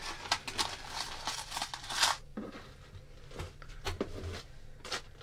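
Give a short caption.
A layered set of thin metal necklace chains clinking and sliding against one another in the hands, close to the microphone: many small light clicks.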